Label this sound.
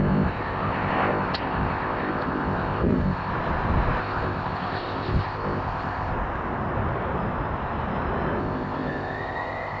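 jet engine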